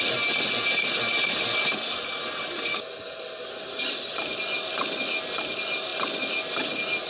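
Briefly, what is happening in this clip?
Honda ASIMO humanoid robot's electric joint motors whirring as it walks and runs, a steady high whine over hiss.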